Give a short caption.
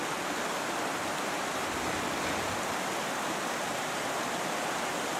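Creek water rushing over rocks in a steady, even roar.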